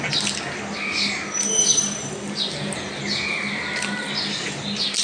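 Close-miked eating sounds: wet chewing and lip smacking as curry-soaked paratha and chicken are eaten by hand. Fingers work the food on a steel plate, with a few sharp clicks, the loudest about five seconds in.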